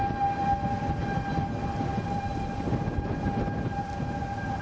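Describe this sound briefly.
Outdoor tornado warning siren sounding one long steady tone.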